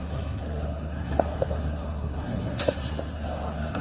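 Street ambience: a steady low hum with faint, distant voices and a few short, faint calls or tones.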